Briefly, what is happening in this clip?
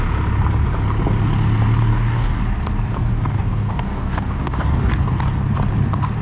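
Hooves of several horses clip-clopping on a paved street at a walk, many overlapping strikes throughout, over a steady low rumble.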